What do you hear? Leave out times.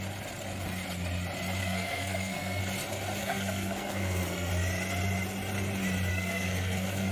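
Kubota rice combine harvester's diesel engine running steadily as the machine cuts rice, its low hum with a clatter of working machinery above it, growing a little louder as it comes closer.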